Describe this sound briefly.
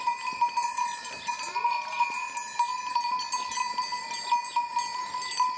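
Sheep bells clanking continuously and irregularly as a flock grazes, with many overlapping quick strikes over a steady ringing tone.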